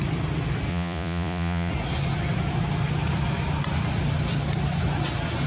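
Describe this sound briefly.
Steady low mechanical hum, like an engine running, with a thin steady high whine above it and a few sharp clicks scattered through.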